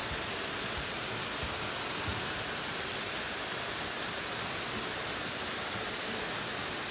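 Shallow creek water running over rocks and riffles: a steady, even rush.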